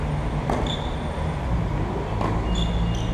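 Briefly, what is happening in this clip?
Tennis rally: a ball struck by rackets and bouncing on the court.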